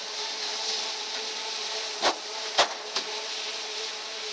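Truck-loading belt conveyor running with a steady machine hum as bags ride up the belt. Two sharp knocks about half a second apart stand out a little past halfway.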